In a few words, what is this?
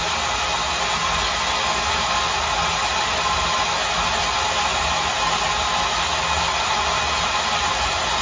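band saw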